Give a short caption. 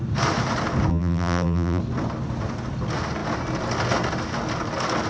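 Heavy thunderstorm rain pouring down steadily, with a low rumble underneath.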